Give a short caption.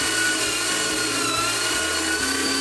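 Handheld electric drill running continuously with a steady whine.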